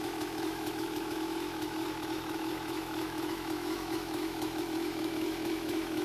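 1986 Honda CR250R's two-stroke single-cylinder engine idling steadily.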